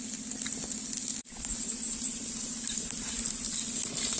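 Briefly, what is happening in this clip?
Wood fire crackling under chicken skewers grilling over open embers, with scattered sharp crackles and pops over a steady high-pitched drone and a low hum.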